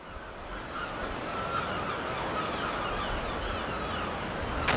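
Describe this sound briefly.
Outdoor river ambience fading in: water lapping and faint bird chirps.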